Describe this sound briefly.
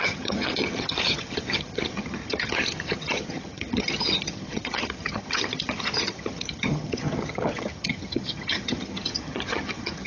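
Close-miked mouth sounds of a person chewing a mouthful of cheese with lips closed.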